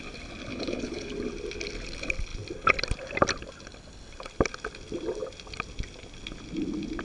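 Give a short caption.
Underwater sound through a camera housing.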